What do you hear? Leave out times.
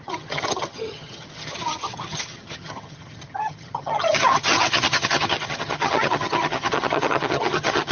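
Hand-held garden saw cutting through the dry, fibrous old shields at the back of a large elkhorn fern.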